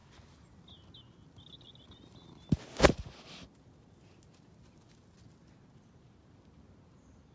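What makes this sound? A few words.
sheep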